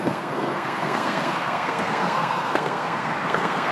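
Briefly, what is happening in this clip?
Steady rush of road traffic crossing the Forth Road Bridge.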